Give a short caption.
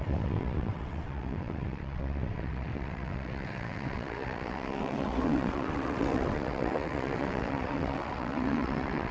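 City road traffic.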